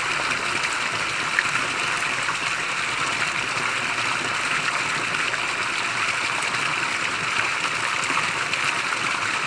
Fontaine Place Dugas à Thurins